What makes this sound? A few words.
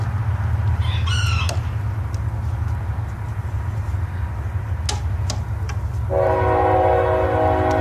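train horn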